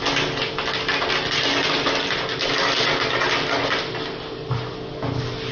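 Crinkling and rustling of a small plastic sachet handled in wet hands: a quick, irregular run of light crackling clicks.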